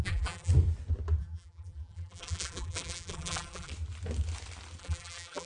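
Clear plastic shrink wrap being torn and crinkled off a cardboard board-game box by hand, with dull handling knocks against the box and table; the loudest knocks come shortly before the end.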